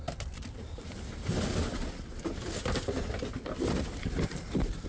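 Cardboard boxes and packaging being handled and shifted, with scattered knocks and rustles.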